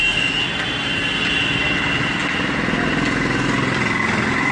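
A motor engine running steadily, getting a little louder over the last couple of seconds.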